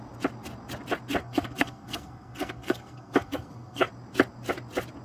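Kitchen knife slicing a red onion thinly on a plastic cutting board: a steady run of crisp chops of the blade through the onion onto the board, about three or four a second.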